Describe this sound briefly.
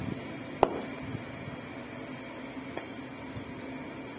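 Heavy cleaver chopping goat meat on a round wooden chopping block.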